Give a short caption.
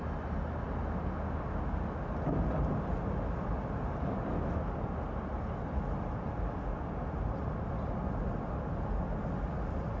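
Road and traffic noise from a car driving along city streets, picked up on its roof.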